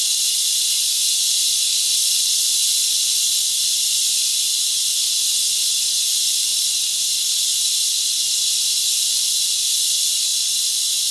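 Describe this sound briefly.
Steady, even hiss of steam escaping from a lidded aluminium pot on the heat.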